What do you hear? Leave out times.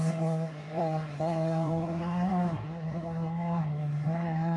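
BMW E30 318iS rally car's 1.8-litre four-cylinder engine driven hard, revs climbing and dropping with gear changes and lifts for corners, over several separate passes that change abruptly from one to the next.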